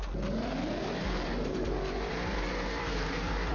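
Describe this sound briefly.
Vehicle engine running loud.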